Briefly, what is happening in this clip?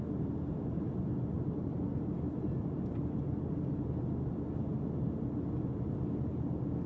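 Airliner cabin noise in flight: a steady low rumble that does not change.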